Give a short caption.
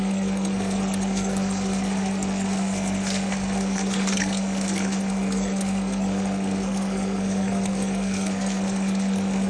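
Zinc grinding machine running steadily as it grinds material to powder: a strong, even hum over a rough grinding hiss.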